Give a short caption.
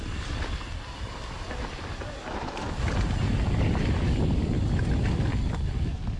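Wind buffeting the action camera's microphone as a Santa Cruz Nomad mountain bike descends a dirt trail at speed, with tyres rolling over dirt and roots and the bike rattling over bumps.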